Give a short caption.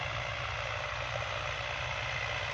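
Diesel tractor engine running steadily under load while it pulls a disc harrow through ploughed soil, a low even drone.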